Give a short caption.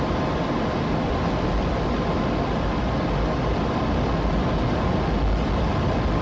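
Steady low rumble of the Jayakarta Premium passenger train running, heard from aboard.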